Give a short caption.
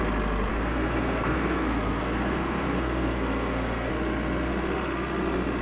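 Caterpillar 416 backhoe loader's diesel engine running steadily while its loader bucket digs feed out of a silage bag.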